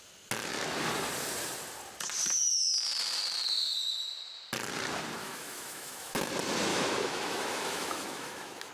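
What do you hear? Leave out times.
T-Sky Rain Maker 500-gram, 25-shot fireworks cake firing.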